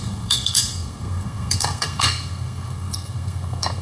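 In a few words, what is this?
clicks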